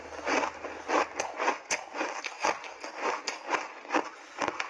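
Close-up chewing of a mouthful of frozen block ice coated in milk powder, in quick irregular crunches, several a second.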